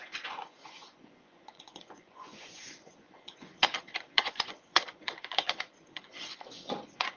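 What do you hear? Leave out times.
Typing on a computer keyboard: irregular key clicks in short runs.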